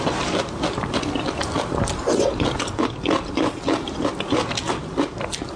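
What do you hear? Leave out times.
Close-miked slurping of thick noodles in spicy sauce, with wet chewing and mouth sounds between the slurps.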